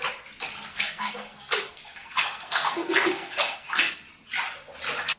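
Water splashing in a small pool as a baby monkey plays in it: quick irregular splashes, about three a second, that stop shortly before the end.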